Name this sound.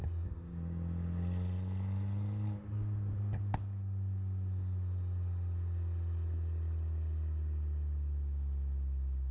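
car exhaust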